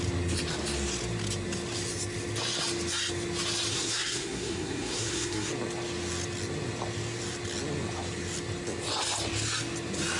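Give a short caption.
Upholstery extraction wand drawn across a cloth car seat, rasping over the fabric and sucking up moisture, over the steady hum of the extractor's vacuum motor.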